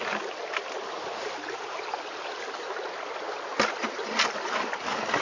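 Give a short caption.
Creek water rushing steadily through a wooden stream sluice box and over its riffles.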